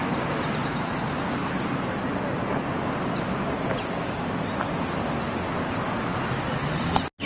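Street ambience: steady traffic noise with birds chirping over it. The sound cuts out briefly near the end.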